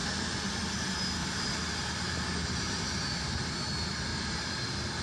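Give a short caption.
Embraer E-Jet regional jet's twin turbofan engines running, a steady rush with high whining tones that slowly fall in pitch as the engines wind down.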